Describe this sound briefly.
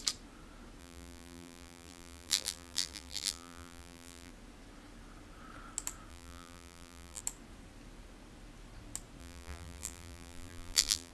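Computer keyboard typing.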